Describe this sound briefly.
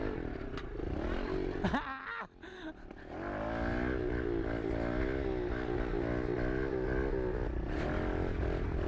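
Kawasaki KLX110 pit bike's small four-stroke single-cylinder engine running under throttle.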